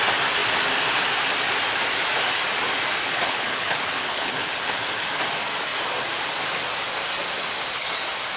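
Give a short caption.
Passenger coaches of a locomotive-hauled train rolling past.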